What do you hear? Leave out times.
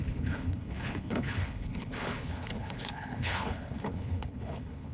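Irregular clicks, taps and rustling from hands and a handheld camera moving around a car's engine bay.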